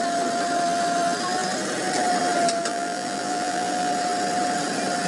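JCB 3DX backhoe loader's diesel engine running under load while the backhoe arm digs, with a steady high whine throughout. Two sharp knocks come at about the start and near two and a half seconds in.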